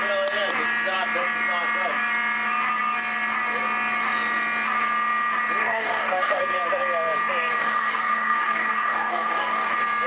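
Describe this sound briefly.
Apartment building fire alarm sounding without a break, a steady tone at constant level, set off by smoke from cooking left on the stove. People talk over it.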